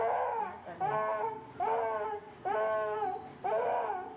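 A feverish young child crying in repeated wails, about one a second, each rising then falling in pitch.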